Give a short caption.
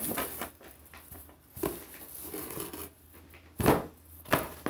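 Cardboard box scraping, rustling and knocking at irregular moments as a cat's leg pushes through a hole in it and paws around.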